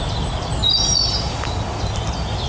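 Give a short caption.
Bohemian waxwings calling.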